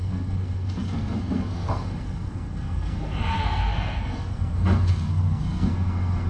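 Steady low hum of room noise, with a short soft rustle about halfway through and a few light knocks.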